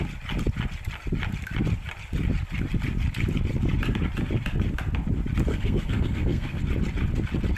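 Metal spoon stirring a thick yellow liquid in a plastic bowl: quick, repeated clinks and scrapes of the spoon against the bowl, over a steady low rumble.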